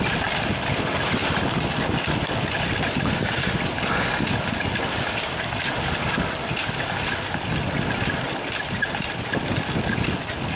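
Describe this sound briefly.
Steady rushing wind and tyre noise of a bicycle riding along an asphalt path, with an uneven low rumble.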